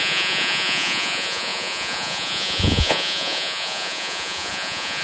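Dyson V15 cordless stick vacuum running, a steady rushing hiss with a thin high motor whine that steps up in pitch right at the start as the power is raised from Eco mode. A single dull thump about two and a half seconds in.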